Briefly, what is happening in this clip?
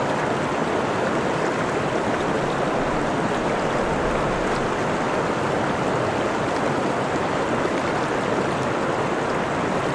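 Flowing water of a stream rushing steadily, an even splashing hiss that does not change.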